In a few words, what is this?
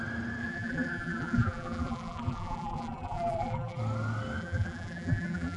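fire engine siren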